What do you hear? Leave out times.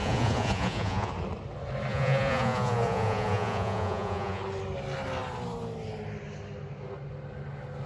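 Race cars passing at speed on the circuit, several in succession, with two loud passes whose engine note falls in pitch as each car goes by.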